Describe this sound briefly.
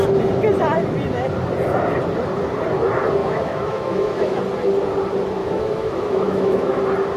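Hawker Hunter F58A jet engine heard at a distance.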